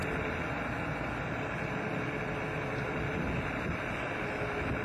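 Radio-controlled Wedico scale model of a Caterpillar 345D excavator working, its hydraulic pump running with a steady whine over an even mechanical hiss as the bucket digs in soil.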